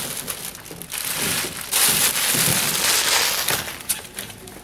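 Clear plastic bag crinkling and rustling as it is handled around a wicker basket, loudest from about one and a half to three and a half seconds in, then fading out.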